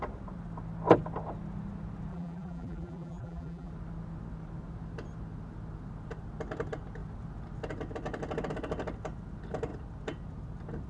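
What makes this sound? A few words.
winch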